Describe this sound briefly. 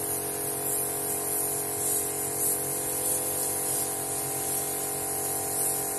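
Gravity-feed air spray gun hissing steadily as it sprays paint, over a steady droning hum.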